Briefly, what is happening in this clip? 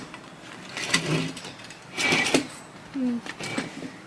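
Rustling and scuffing handling noises in several short bursts.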